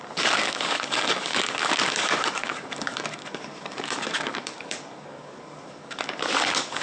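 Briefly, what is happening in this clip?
Plastic zipper-lock bag of flour breading crinkling and rustling in irregular bursts as a gloved hand rummages in it and shakes breaded chicken wings.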